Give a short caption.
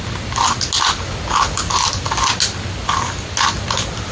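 Plastic pieces of a 5x5 dodecahedron twisty puzzle (a Gigaminx) clicking and clacking faintly as its layers are turned by hand, in short runs of irregular clicks with brief pauses between them.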